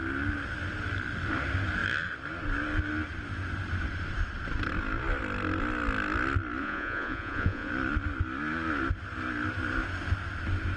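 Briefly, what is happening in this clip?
Motocross dirt bike engine heard from on board, revving up and down again and again as the rider opens and shuts the throttle around the track, over a heavy low rush of wind on the microphone.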